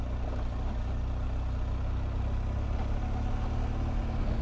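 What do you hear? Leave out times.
Adventure motorcycle riding along a wet clay dirt road, the engine running steadily under a dense low rumble, with a few short knocks and clatters from the rough surface.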